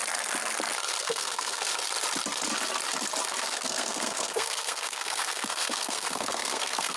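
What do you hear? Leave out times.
Hollow plastic Monster Balls (toy Poké Balls) clattering and rolling in a split-bamboo half-pipe marble run.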